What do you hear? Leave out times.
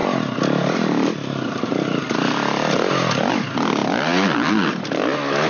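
Husqvarna dirt bike ridden hard round a motocross track, its engine revving up and dropping back again and again with each gear change and jump.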